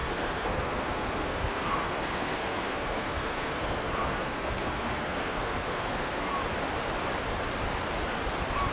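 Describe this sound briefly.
Steady rushing noise, even and unbroken.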